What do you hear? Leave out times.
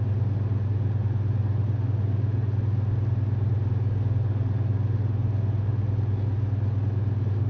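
A steady low hum, unchanging throughout, over a faint hiss.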